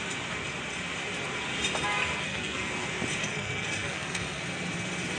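Steady traffic noise from a nearby road, with one short click about one and a half seconds in.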